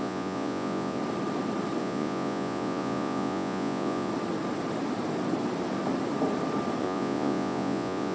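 Steady ventilation or air-conditioning hum with a faint, steady high whine in it.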